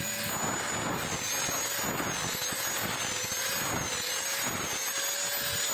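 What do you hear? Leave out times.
Electric angle grinder fitted with a sanding disc, running with a steady high whine and sanding wood.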